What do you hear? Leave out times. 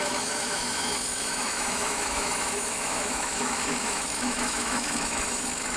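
Wood lathe spinning a glued-up stacked-wood bowl blank while a turning tool cuts into it, a steady scraping hiss of shavings coming off over a steady high whine.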